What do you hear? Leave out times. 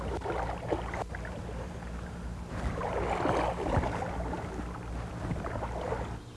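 Legs wading through shallow river water.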